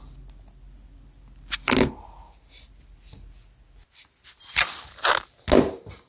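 Handling noise from the phone or camera that is filming as it is gripped and moved: a single knock about two seconds in, then a quick run of several bumps and rubs near the end, and quiet between them.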